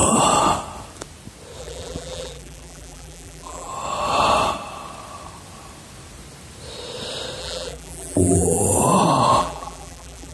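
A man's heavy breathing close to the microphone: loud, drawn-out sighing exhales about a second long at the start and again near the end, with fainter breaths every one and a half to two and a half seconds in between.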